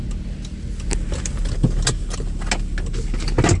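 Keys hanging from a parked car's ignition clinking against each other several times, loudest just before the end, over the car's engine idling with a low steady hum.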